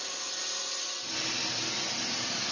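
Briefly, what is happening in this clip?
Large water-cooled circular saw blade of a stone block cutter grinding through a stone block: a steady hissing grind over a whine of a few steady tones.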